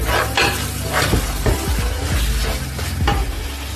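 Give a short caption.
Minced meat and onions frying in oil in a stainless steel pot, sizzling steadily, while a spatula stirs it with irregular scrapes and taps against the pot.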